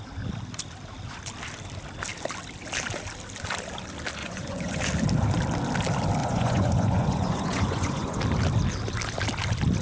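Shallow river water running and lapping around a wading angler, with scattered short clicks, getting louder about halfway through.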